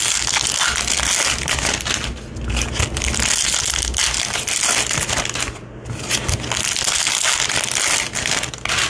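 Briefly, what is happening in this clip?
Plastic wrappers of baseball trading-card packs crinkling and tearing as they are ripped open and handled. The crinkling comes in repeated bouts separated by short pauses.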